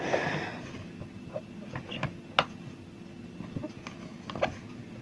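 A hand packing peppers and tomato slices into a ribbed plastic jar for pickling. There is a brief rustle at the start, then a few scattered light clicks and taps against the plastic, the sharpest about halfway through.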